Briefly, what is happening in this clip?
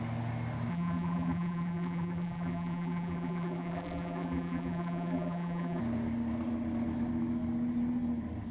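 1968 Chevrolet Impala's 327 small-block V8 running at idle through its exhaust, a steady low burble.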